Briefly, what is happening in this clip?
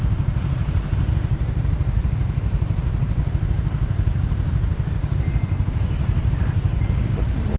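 Motorbike engines idling and running, a steady low rumble.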